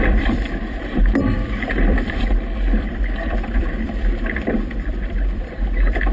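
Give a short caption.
Wind buffeting a GoPro camera's microphone on a boat in a 17–20 knot breeze, giving a steady low rumble, with choppy water splashing and slapping against the hull in irregular knocks.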